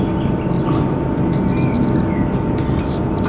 burg/wupper: schlossplatz - the city, the country & me: noise of chairlift motor and wind-whipped ropes of flagstaffs
fresh spring day, noise of chairlift motor, wind-whipped ropes of flagstaffs, singing birds, tourists
the city, the country & me: may 6, 2011